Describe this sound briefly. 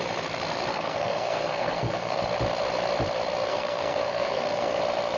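Hilti TE-50 AVR corded combo hammer drilling into a concrete block, with the steady, dense hammering rattle of the rotary hammer running under load.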